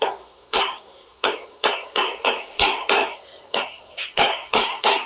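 Chalk on a blackboard while writing: a quick, uneven run of sharp taps, one for each stroke of the chalk.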